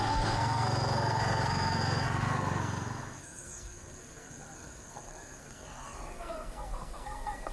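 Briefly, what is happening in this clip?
Rural outdoor ambience.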